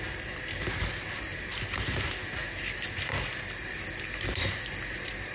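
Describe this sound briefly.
Gloved hand tossing raw squid, mussels and shrimp in almond flour in a plastic colander bowl: soft rustling and squishing, with about four sharp knocks against the plastic.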